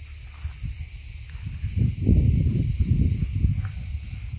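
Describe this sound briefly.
Cicadas chirring in a steady, high-pitched drone.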